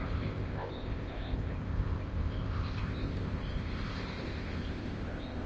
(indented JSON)
{
  "title": "Sec., Dunhua S. Rd., Da’an Dist., Taipei City - Walking on the road",
  "date": "2015-07-28 18:18:00",
  "description": "Walking on the road, End of working hours, Footsteps and Traffic Sound",
  "latitude": "25.03",
  "longitude": "121.55",
  "altitude": "21",
  "timezone": "Asia/Taipei"
}